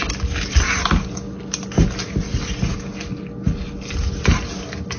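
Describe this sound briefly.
Silicone spatula folding chocolate chips into thick banana bread batter in a stainless steel bowl: sticky squelching with sharp knocks of the spatula against the bowl.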